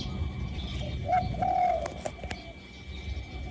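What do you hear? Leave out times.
Spotted dove cooing.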